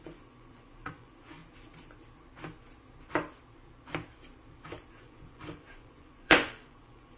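Chef's knife slicing a long Filipino eggplant into rounds on a plastic cutting board, the blade knocking the board with each cut. There are about ten chops at an uneven pace of roughly one a second, and the loudest comes near the end.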